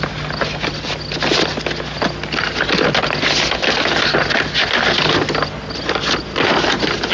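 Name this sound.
paper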